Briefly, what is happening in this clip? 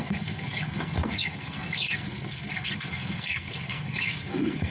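Budgerigar moving about in a wooden nest box: scattered soft chirps and scratchy ticks and taps on the wood, with a few louder knocks, over a faint steady high whine.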